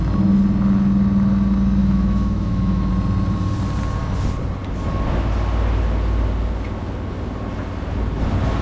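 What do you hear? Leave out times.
A Volkswagen 140 hp marine diesel in a Jeanneau 57 sailing yacht running steadily under way at cruising revs, about 1,800 RPM.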